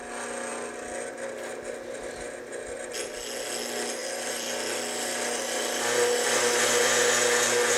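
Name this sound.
bench grinder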